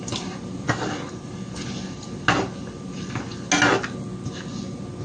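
Wooden spoon stirring a thick chicken and yogurt stew in a pan, knocking against the pan three times, the last knock the loudest.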